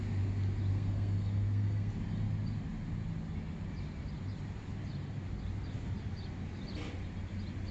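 Motorcycle engine running steadily with a low hum, with faint short high chirps over it.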